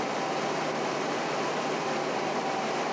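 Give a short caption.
A single-engine light aircraft's engine and propeller running steadily in flight, heard inside the cabin as a constant loud hum with a steady tone.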